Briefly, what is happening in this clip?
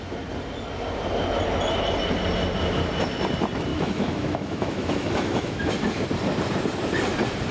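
Two trains passing close below at once: a Class 47 diesel locomotive with its Sulzer engine running as it hauls a rake of coaches, and a loaded coal train on the other line, its wagon wheels clattering over the rail joints.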